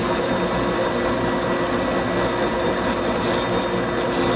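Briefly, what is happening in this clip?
A high-speed rotary tool spinning a stack of 80-grade 3M abrasive wheels against a briar pipe bowl, texturing the wood, with a dust collector running at the same time. It makes a loud, steady whine and rush.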